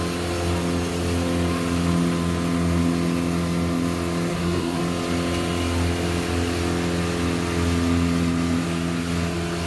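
Outboard motor of a Sun Tracker pontoon boat running steadily under way, a constant engine hum with the hiss of the moving boat.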